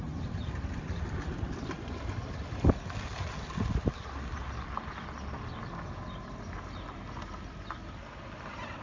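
Steady outdoor street noise, a low rumble and hiss with vehicle sound, over a rough potholed gravel street. Two sharp knocks stand out about two and a half and three and a half seconds in.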